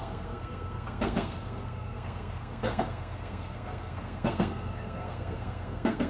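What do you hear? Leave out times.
Interior sound of a KiHa 220 diesel railcar under way: a steady low drone of the diesel engine.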